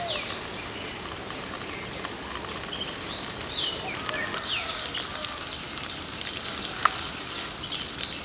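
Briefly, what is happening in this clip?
Small birds chirping over and over in short, quick downward notes against a steady high-pitched hum.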